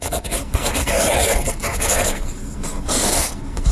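Scratchy strokes of writing on paper, quick and uneven, with a low thump near the end as the sound cuts off.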